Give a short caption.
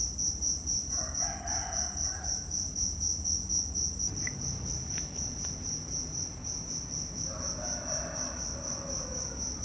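A shrill insect trill, a high tone pulsing rapidly, runs steadily throughout. Over it come a few short animal calls.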